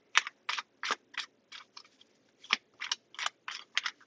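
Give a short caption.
Tarot deck being shuffled by hand.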